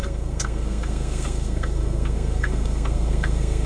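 Hazard warning lights' flasher ticking in a steady, regular tick-tock inside the cabin of a Jaguar F-Pace, over the low, steady idle of its 2.0-litre four-cylinder diesel engine.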